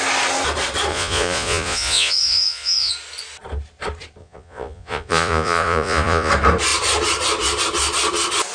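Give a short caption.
Belt grinder and belt sander grinding and sanding a steel machete blade, in a series of short stretches that start and stop abruptly.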